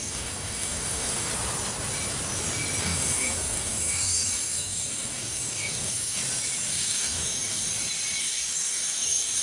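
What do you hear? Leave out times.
Double-stack intermodal well cars rolling past.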